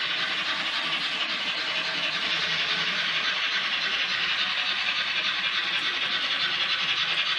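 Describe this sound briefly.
Märklin H0 model steam locomotive and its freight train running on metal three-rail track: a steady, fast rattle of wheels and the locomotive's centre pickup shoe on the rails.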